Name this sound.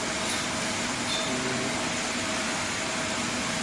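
machine hum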